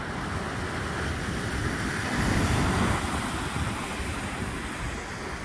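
Sea waves washing onto the shore, the surf swelling to its loudest about halfway through and then easing off.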